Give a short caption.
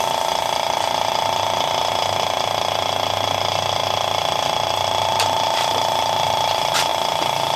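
Electric vacuum pump running steadily with a constant whine, evacuating a car's A/C system through the manifold gauge hoses. A few sharp clicks.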